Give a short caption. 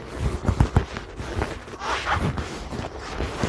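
Footsteps on a concrete floor against indistinct store background noise, with a few soft knocks.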